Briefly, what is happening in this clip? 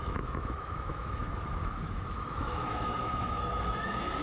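Model garden-railway locomotive heard from on board as it runs along the track: a steady high motor whine over a dense rumble and clatter of wheels on rail joints.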